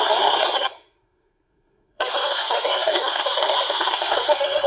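Talkpod A36 Plus handheld transceiver's speaker hissing and crackling on a weak 2 m repeater signal that is only just being received. It cuts out abruptly about a second in and comes back about a second later, with a short tone keying on and off in dashes.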